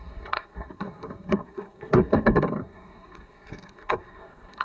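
Knocks and clatter of gear being handled in an aluminium fishing boat, with a quick rattling run of knocks about two seconds in.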